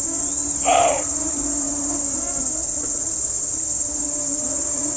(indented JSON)
{
  "title": "mosquitoes, crickets and deer, South Estonia",
  "date": "2010-07-12 23:23:00",
  "description": "mosquitoes attacking my windscreens while recording evening insect sounds, then a deer crosses in front and starts barking",
  "latitude": "58.21",
  "longitude": "27.18",
  "altitude": "39",
  "timezone": "Europe/Tallinn"
}